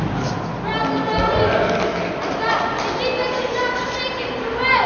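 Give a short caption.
Raised voices of players and spectators calling out across a large indoor sports hall.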